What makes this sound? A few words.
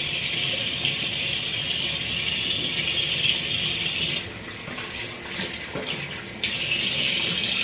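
water tap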